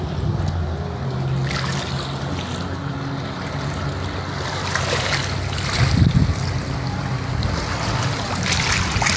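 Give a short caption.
Small waves washing softly on a pebble shore.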